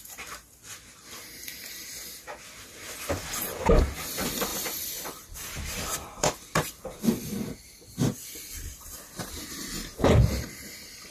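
Handling and movement noises from a person standing and handling her clothing and belly: dull thumps and sharp knocks with clothing rustle. The loudest thump comes about three and a half seconds in, two quick knocks follow a couple of seconds later, and another thump comes near the end.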